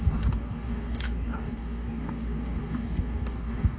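Paper booklet pages and small card inserts being handled on a table: a few light, scattered rustles and taps, over a steady low hum.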